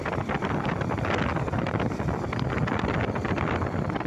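Wind buffeting the microphone of a moving motorcycle, a steady rushing noise over the bike's engine and tyre noise.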